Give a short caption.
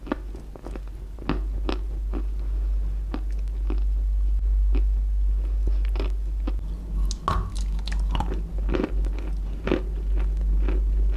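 Close-miked chewing of dry white Turkestan edible clay: a run of sharp, crumbly crunches as bites are broken up in the mouth.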